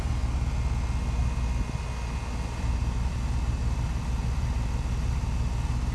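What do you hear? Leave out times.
Outdoor air-conditioning condensing unit running.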